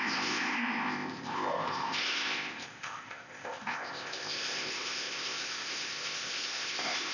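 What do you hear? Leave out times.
Motor-driven chain-link fence weaving machine running, a steady mechanical whirr.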